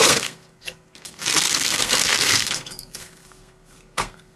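Cardboard box being opened by hand and its packaging rustled and crinkled: a short spell at the start and a longer one about one and a half seconds in. A single light click comes near the end.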